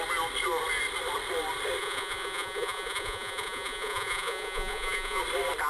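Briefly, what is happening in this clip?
Upper-sideband voice from other stations coming through the HR 2510 radio's speaker.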